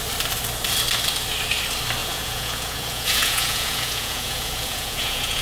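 Raw chicken breasts sizzling in hot oil in a stainless steel frying pan as the pieces are laid in, a steady hiss with louder crackling flare-ups about a second in and again about three seconds in.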